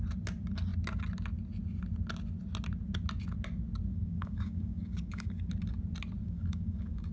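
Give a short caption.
Irregular small plastic clicks and taps from handling a wireless alert module and working at its battery compartment.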